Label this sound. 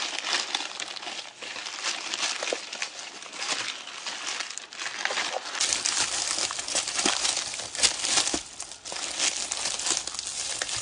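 plastic bag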